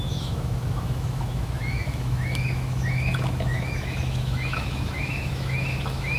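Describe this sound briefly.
Birds calling.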